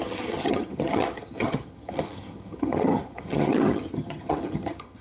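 Cardboard box and packaging being handled: a run of rustles, scrapes and light knocks, the loudest about three seconds in and again just before four seconds.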